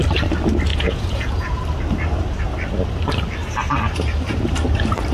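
Muscovy duck bathing in a shallow plastic kiddie pool, splashing the water in short, irregular bursts as it dips and shakes its feathers, with a louder burst about three and a half seconds in.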